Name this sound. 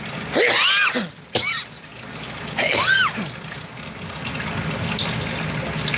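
cough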